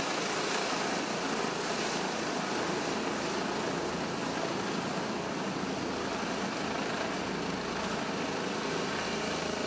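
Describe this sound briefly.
Eurocopter EC135 helicopter taking off and climbing away.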